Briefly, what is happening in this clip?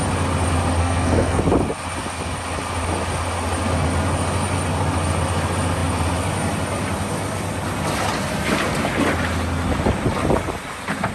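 Large excavator digging: its diesel engine runs with a steady low drone under load.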